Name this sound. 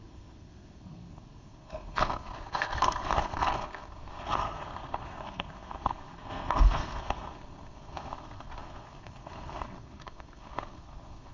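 camera handling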